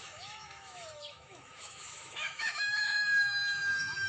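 A rooster crowing once, starting about two and a half seconds in: a single long call that holds its note for about two seconds and then stops.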